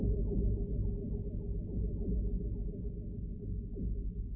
Visé, Belgium - Bridge cable, strange with a contact microphone
A bridge cable recorded with a contact microphone, during a small wind. The cable is so long that when moving, it produces this strange internal sound. Impossible to hear without a contact microphone when it's only a small wind, but last week when wind was strong, I detected the noise from the parking !